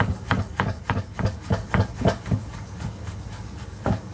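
Chef's knife chopping fresh sage leaves on a wooden chopping board: a quick, even run of knife strokes, about five a second, through the first half, then a single chop near the end.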